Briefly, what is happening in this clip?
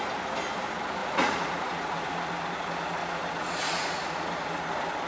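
Small diesel shunting locomotive's engine running steadily as the locomotive moves slowly, with a few short hisses of air over the steady engine note.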